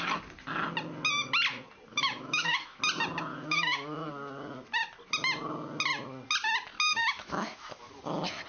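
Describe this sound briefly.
Prague ratter growling in play while it chews and shakes a red fabric toy, a run of repeated growls.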